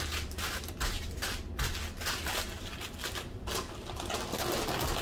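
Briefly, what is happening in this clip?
Small plastic zip-lock bags full of diamond-painting drills crinkling and rustling as they are picked up and moved by hand.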